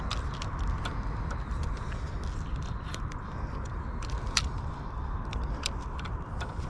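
Wind rumbling on the microphone, with scattered small clicks and ticks from hands working a carp fishing reel's bail arm and handle.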